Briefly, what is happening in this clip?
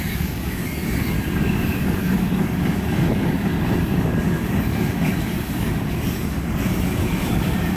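Freight cars of a passing manifest train rolling by close to the track: steel wheels rumble and clack over the rail, with a thin wheel squeal over it. The sound swells and dips as the cars go past.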